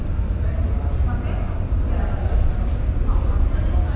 night ambience at Via di Cavana, all shops and cafes are closed.
(SD702, DPA4060)
Trieste, Italy, September 2013